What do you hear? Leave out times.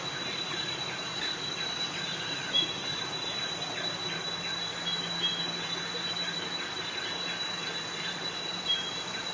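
Cicadas and crickets singing: a steady high-pitched whine that never breaks.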